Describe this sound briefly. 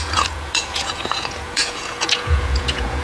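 A metal spoon clinking and scraping against a ceramic bowl as rice is stirred and scooped.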